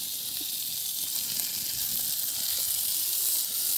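Fish pieces frying in hot oil in a metal wok over a wood fire: a steady, high hissing sizzle.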